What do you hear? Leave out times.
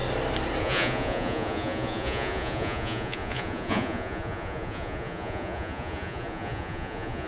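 Toshiba elevator car travelling downward, heard from inside the car: a steady rumble and hum.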